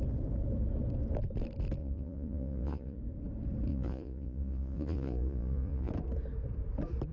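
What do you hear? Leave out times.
Steady low rumble of wind and road noise on a bicycle-mounted action camera while riding.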